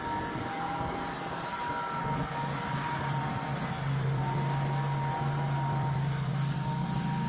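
Wood-Mizer LT35 portable band sawmill running steadily, sawing down a white oak cant.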